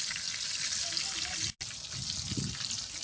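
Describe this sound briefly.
Masala-stuffed whole eggplants deep-frying in hot oil in an iron karahi, a steady sizzle with dense crackling.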